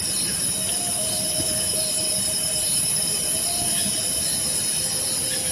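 Chorus of crickets and other night insects, several steady high trills layered at different pitches, some of them pulsing. A faint wavering lower tone runs beneath them.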